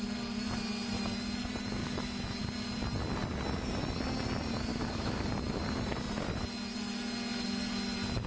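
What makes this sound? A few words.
drone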